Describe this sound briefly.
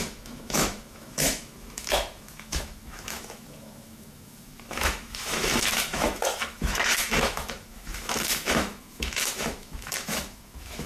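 Thick pink body-lotion slime being squeezed, folded and pressed by hand.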